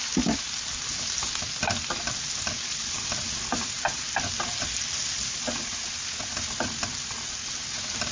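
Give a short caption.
Sliced mushrooms sizzling in a nonstick pan with a garlic-flavoured fat while being stirred with a wooden spoon, which knocks against the pan now and then.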